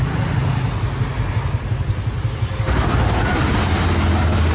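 Motor vehicle noise: a steady low rumble with road noise, growing louder and fuller about two and a half seconds in.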